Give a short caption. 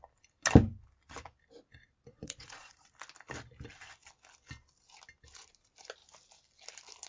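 Clear slime with eyeshadow mixed in being kneaded and squeezed by hand: sticky crackling, popping and squelching.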